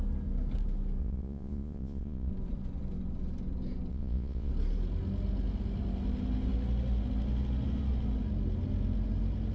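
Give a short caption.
Scania N230 bus's diesel engine heard from on board while driving. The engine note rises and falls several times as the bus accelerates and changes gear, over a constant low road rumble.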